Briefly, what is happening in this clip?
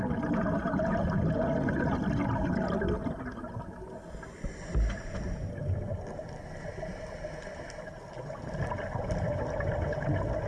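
Underwater sound on a scuba dive: a steady drone with surges of bubbling and gurgling, typical of a diver's regulator exhaust.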